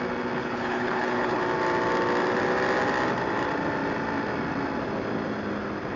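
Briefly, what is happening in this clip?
Ducati 1098's L-twin engine heard from a mount on the bike, running at moderate, gently rising and falling revs with a rush of wind noise.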